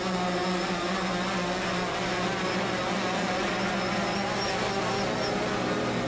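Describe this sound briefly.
DJI Phantom 4 Pro quadcopter hovering, its four spinning propellers giving a steady buzzing whine.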